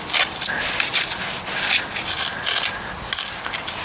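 Steel spade blade cutting and scraping into soil: a run of irregular gritty crunches as it is pushed in and levered.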